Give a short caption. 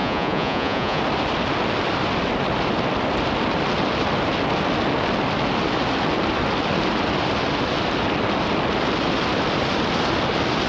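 Steady rush of wind and tyre noise from a car driving along a road, picked up by a camera mounted on the outside of the car.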